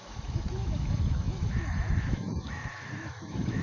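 A bird calling three times, each call about half a second long and about a second apart, over an uneven low rumble.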